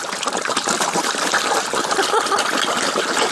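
A packed shoal of carp gulping and slurping at the water's surface: a busy, continuous crackle of wet pops, sucks and small splashes, with short plopping gulps coming thicker in the second half.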